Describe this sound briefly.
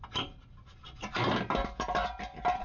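Sheet-steel riding-mower muffler clinking and scraping against the mower's steel frame as it is worked loose by hand. A few separate clicks come first.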